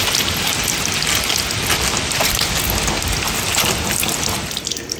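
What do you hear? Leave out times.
Water poured from a metal jug over lettuce leaves as they are rinsed by hand, trickling and splashing onto stone paving, with many small splashes.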